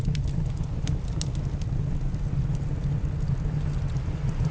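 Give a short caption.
Open fire crackling, with irregular sharp pops, over a steady low rumble.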